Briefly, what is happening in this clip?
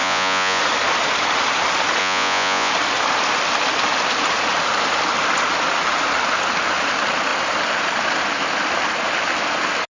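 Rain-swollen creek rushing steadily over rocks in small cascades.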